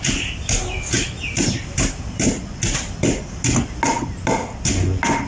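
Wooden pestle pounding a moist spice paste in a heavy stone mortar: a steady beat of dull strikes, about two and a half a second.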